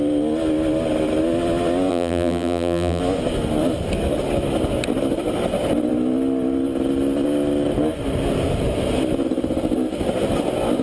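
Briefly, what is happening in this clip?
Enduro motorcycle engine running hard on a dirt trail, its pitch rising and falling over and over as the throttle is worked and gears change, heard close up with a rough rumble underneath.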